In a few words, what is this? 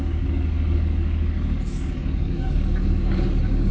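garbage truck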